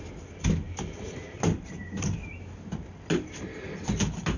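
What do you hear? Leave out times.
Irregular clicking and knocking of hard plastic as Froli spring plates are handled and fitted onto the white plastic connector crosses of a bed support grid, with a handful of sharper knocks among the lighter clicks.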